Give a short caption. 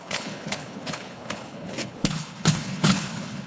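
Armed drill team marching with rifles on a hard arena floor.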